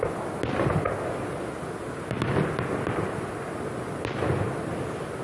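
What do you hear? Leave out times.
Aerial fireworks shells bursting with sharp bangs.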